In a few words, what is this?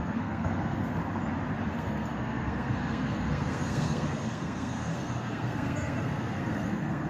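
distant engines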